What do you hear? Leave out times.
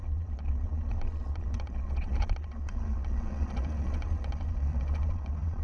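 Mountain bike rolling over a gravel dirt trail, heard from a camera riding on the bike: a steady low wind rumble on the microphone, with tyre crunch and frequent sharp rattles and knocks as the bike goes over bumps.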